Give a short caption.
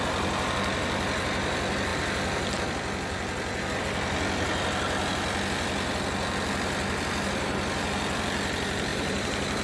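1941 Ford tractor's four-cylinder engine running steadily while the tractor is driven.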